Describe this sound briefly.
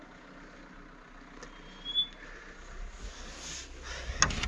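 A glass-panelled door handled and pulled open.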